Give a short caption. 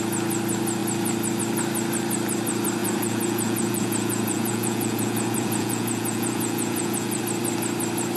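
Helisport CH-7 Kompress ultralight helicopter running on the ground at a constant speed, engine and rotor holding one steady note with a fast, even flutter high in the sound.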